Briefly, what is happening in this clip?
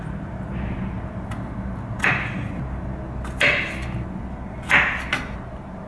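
Kitchen knife cutting fresh strawberries on a wooden cutting board.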